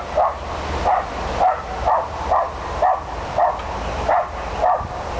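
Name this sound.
dog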